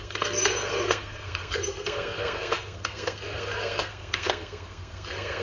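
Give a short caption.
Telephone being dialled: a string of faint, irregular clicks.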